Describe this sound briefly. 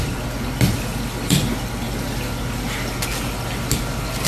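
Steady low hum of shop equipment with four sharp knocks from fish-cutting work.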